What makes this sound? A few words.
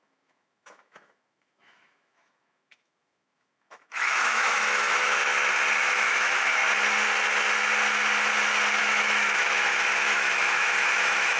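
power tool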